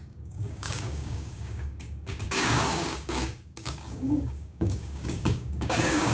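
Packing tape being pulled off its roll in long noisy strips while taping a cardboard box: two loud pulls, one about two seconds in and one near the end, with lighter handling of the box in between.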